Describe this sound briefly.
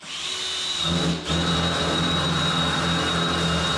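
Cordless combi drill with a flat wood bit boring into the edge of a wooden door, running at a steady speed with a high motor whine.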